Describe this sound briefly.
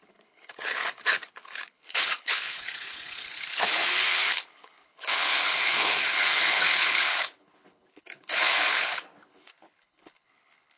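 Cordless drill-driver run in a string of short trigger bursts while driving screws.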